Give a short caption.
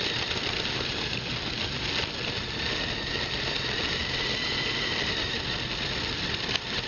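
Radio-controlled car's motor and drivetrain, picked up by a camera mounted on the car: a whine that rises and falls in pitch several times as the car speeds up and slows, over a steady noisy rush.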